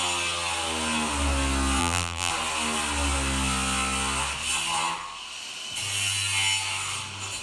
Grinder at work cutting wood